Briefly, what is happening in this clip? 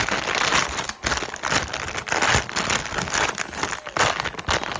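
Clear plastic squishy packaging bags crinkling as they are handled.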